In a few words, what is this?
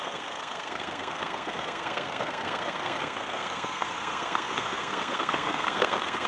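go-kart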